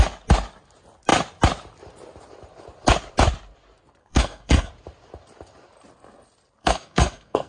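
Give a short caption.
Tanfoglio pistol fired in quick strings of two to four shots.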